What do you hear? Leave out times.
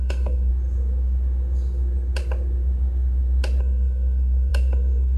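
Physical menu buttons on a Concórdia CZ236F monitor being pressed, about six sharp clicks at irregular intervals as the on-screen menu is stepped through, over a steady low hum.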